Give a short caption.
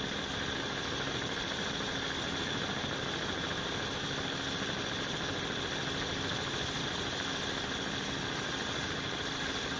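Steady whine of a quadcopter drone's motors and propellers as heard from the camera it carries, a constant hum with high-pitched tones over it that do not change.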